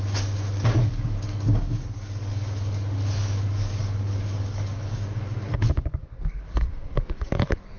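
A steady low electrical hum with a few light knocks stops about five and a half seconds in. A run of knocks and rubbing follows as the camera is picked up and moved.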